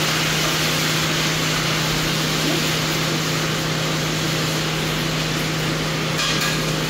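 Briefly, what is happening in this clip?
A steady low electrical hum over an even hiss.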